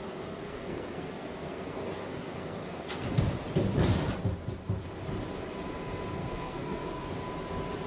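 An R142A subway train pulling out of a station, heard from inside the car. There is a steady rumble, then a burst of knocks and jolts around the middle as the car gets under way, and after that a thin steady whine from the traction motors.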